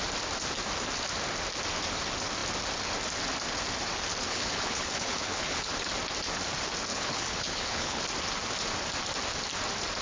Soundscapes > Other
RAIN Summer Rain.City Yard.Entrance Canopy.Eaves Leaking.Drops On Plants And Asphalt 3 EM
A sound recording made during heavy rain in the courtyard of a multi-storey apartment building in an old residential area. Recorded under the canopy of the entrance. Water pours from the eaves of the roof and falls onto the blind area and lawn. The courtyard is located between two apartment buildings, so you can hear the corresponding reverberation. I hope you enjoy it. Recorded June 13 , 2025 on Tascam DR-05x, with post processing. Location: Ekaterinburg City (Russia). I ask you, if possible, to help this wonderful site stay afloat and develop further. Enjoy it! I hope that my sounds and phonograms will be useful in your creativity. Note: audio quality is always better when downloaded.
town, rainfall, sound, shower, drops, heavy, field-recording, downpour, yard, white-noise, noise, ambience, environment, ambient, weather, courtyard, city, thunderstorm, raining, dripping, meditation, atmosphere, rain, background